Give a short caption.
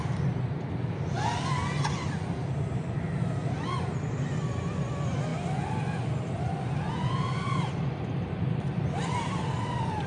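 3-inch FPV micro racer quadcopter's motors whining in flight.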